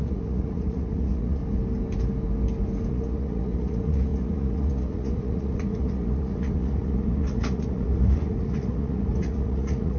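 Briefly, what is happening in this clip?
Airbus A321neo's CFM LEAP-1A engines at taxi power and the airliner rolling along the taxiway, heard inside the cabin as a steady low rumble with a constant hum.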